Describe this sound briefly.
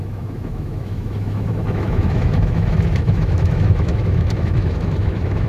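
Tunnel car wash heard from inside the truck's cab: water and foam spraying and washing over the windshield and body over a steady low hum.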